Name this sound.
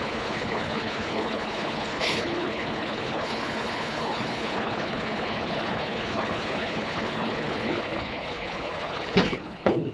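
truck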